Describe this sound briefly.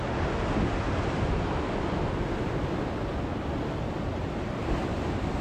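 Sea surf breaking and washing over shoreline rocks in a steady rush, with wind rumbling on the microphone.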